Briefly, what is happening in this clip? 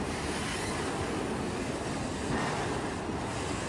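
Autorack freight cars rolling past close by: a steady rumble of wheels on rail with the clickety-clack of wheels passing over rail joints.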